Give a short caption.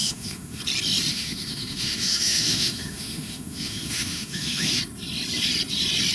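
A sand martin colony calling: a continuous dense chatter of many dry, high twitters from birds at their nest burrows.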